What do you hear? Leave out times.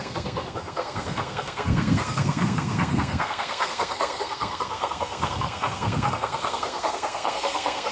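Wind buffeting the microphone in irregular low thumps, over a steady distant rumble that grows slowly louder as a steam tank locomotive approaches unseen.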